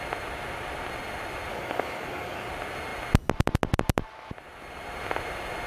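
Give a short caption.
Cessna 172's engine and propeller running at low power with a steady hum.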